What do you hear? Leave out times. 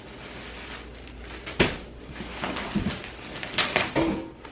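Cardboard box and plastic wrapping rustling as packed furniture parts are lifted out.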